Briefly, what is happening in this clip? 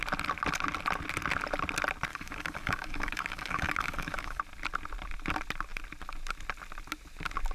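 Waterfall water pouring and splashing right at the microphone, with many sharp taps of drops striking the camera housing.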